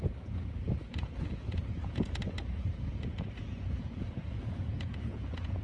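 Open safari jeep driving along a rough forest track: a steady low engine and road rumble, with frequent short knocks and rattles from the vehicle body.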